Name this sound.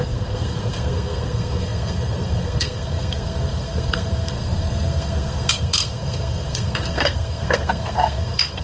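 ladle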